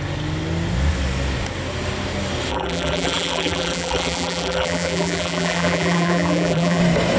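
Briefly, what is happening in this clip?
Off-road 4x4 engines revving and labouring as the trucks are driven through mud and ruts, the engine note rising and falling over and over.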